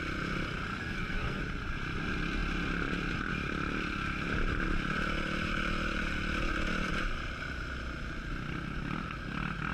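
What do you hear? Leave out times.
Yamaha WR250F single-cylinder four-stroke trail bike engines running on a rough lane, with wind rushing over the camera.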